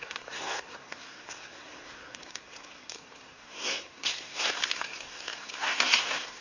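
Whole fish and vegetable skewers grilling on a wire rack over charcoal embers, sizzling and crackling in irregular swells with scattered sharp pops.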